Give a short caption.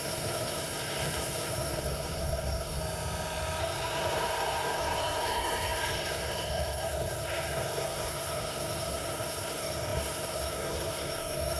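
Scale radio-controlled AS350 model helicopter flying.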